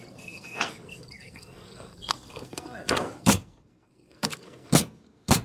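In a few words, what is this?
nail gun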